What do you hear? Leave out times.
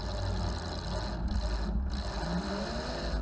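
Demolition derby car's engine idling loudly through open vertical exhaust stacks poking up through the hood, heard from close above them.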